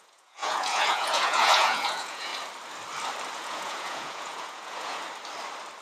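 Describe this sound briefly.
Heavy rain.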